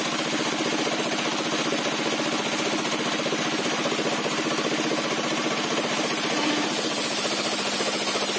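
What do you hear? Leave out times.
Engine-driven sawmill saw with a 60 cm zigzag-toothed blade running steadily, a continuous mechanical drone with a hiss, as a timber beam is fed along the saw bench.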